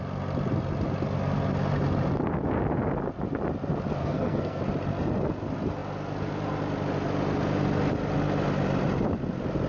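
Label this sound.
tractor engine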